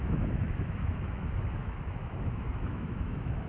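Surf breaking and washing up onto the sand, with wind buffeting the microphone, a steady noisy wash with no distinct events.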